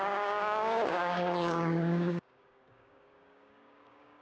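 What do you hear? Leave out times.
Rally cars at full throttle on a gravel forest stage. First a Mitsubishi Lancer Evolution's engine revs hard up and down through gear changes, with a scatter of sharp crackles.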